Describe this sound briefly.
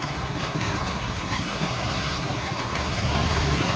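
City street traffic: motor vehicles passing on the road.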